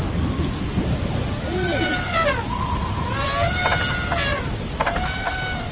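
Steady heavy rain with low rumbling thunder. Over it, a pitched call that rises and falls, each about a second long, is heard three times.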